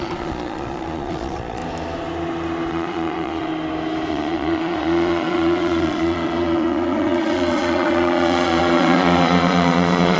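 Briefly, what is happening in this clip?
Powered paraglider trike's small engine and propeller droning in flight, growing steadily louder as it comes back toward and over the listener. The engine note shifts down and up in pitch a few times.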